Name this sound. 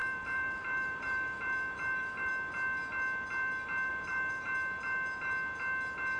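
train horn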